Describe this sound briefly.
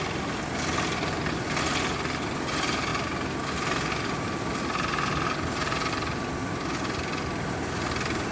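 Road construction machine running loud and steady, its engine and mechanism giving a continuous mechanical clatter with a steady hum.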